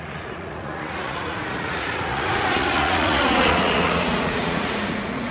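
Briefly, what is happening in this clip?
Cessna Citation X's twin Rolls-Royce AE 3007 turbofan jet engines at approach power as the jet passes low overhead on final approach, gear down.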